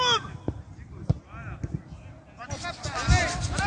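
High-pitched children's voices calling out on a football pitch, with two sharp thuds of a football being kicked in between.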